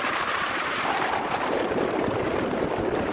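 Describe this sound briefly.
Wind rushing over the microphone with road and engine noise from a Honda X-Blade motorcycle riding in traffic.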